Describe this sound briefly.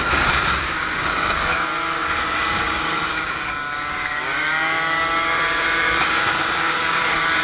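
Several 50 cc Kymco racing scooters running flat out in a pack, close up from a helmet camera. Their engine notes rise and fall as the riders ease off for corners and open the throttle again, several pitches overlapping as they race side by side.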